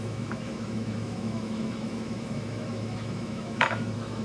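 Steady low mechanical hum, with one short sharp clink near the end.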